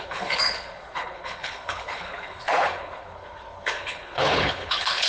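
Scattered kitchen clatter: a few separate knocks and clunks of things being handled at the counter and cabinets, the loudest about two and a half seconds in and a quick cluster near the end.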